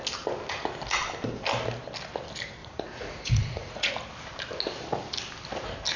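A young child chewing a mouthful of broccoli close to the microphone: a quick, irregular run of wet clicks from her mouth, with one dull thump about halfway through.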